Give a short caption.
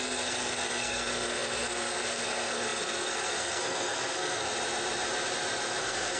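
Laxton LX249 14-inch (355 mm) abrasive cut-off saw's motor running under load as its abrasive disc grinds through a 16 mm ribbed steel rebar, a steady whine with a grinding edge that wavers slightly in pitch.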